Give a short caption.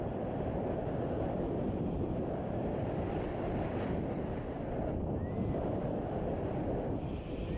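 Wind from the paraglider's flight rushing over the camera microphone: a loud, steady, low rumbling buffet.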